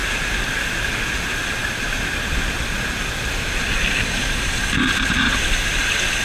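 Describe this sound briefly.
Sailboat under way: a steady rush of water along the hull and wake, with wind on the microphone.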